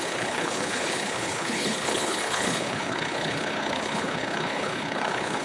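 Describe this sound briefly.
Wood lathe running with sandpaper held against the spinning wooden baluster: a steady sanding hiss over the lathe's motor hum.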